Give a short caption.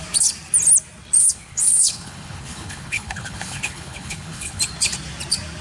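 Newborn macaque squealing: a run of short, very high-pitched squeaks.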